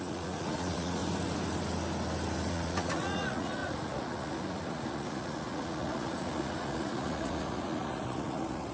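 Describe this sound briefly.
Diesel engines of two Preet 987 combine harvesters running under load as one tows the other, stuck in a ditch, out with a strap.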